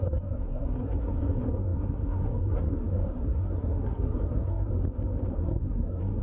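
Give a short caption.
Steady wind rumble and road noise from a bicycle riding at race speed, picked up by a camera microphone on the bike or rider.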